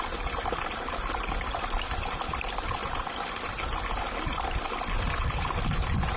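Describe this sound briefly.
Shallow stream of water trickling over a flat rock ledge and pouring into a still pool, steady and faint.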